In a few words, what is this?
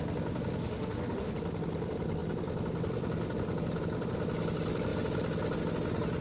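tractor engine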